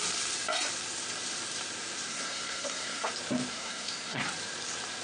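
Diced onions sizzling as they start to fry in hot olive oil in a stainless steel pot, a steady hissing. A few short knocks and scrapes come over it, the loudest near the start as the onion is pushed off a wooden chopping board into the pot.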